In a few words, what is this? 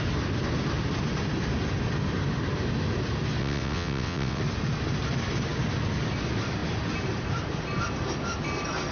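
train horn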